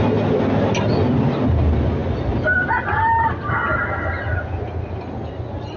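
A rooster crowing once, about two and a half seconds in, over a steady low rumble, with a few sharp clicks near the end.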